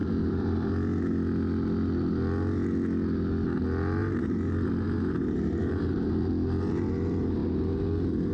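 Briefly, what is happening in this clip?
Motorcycle engines running steadily at highway speed, a loud continuous drone picked up on a rider's helmet camera.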